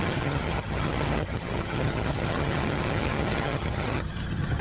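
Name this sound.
wind and rain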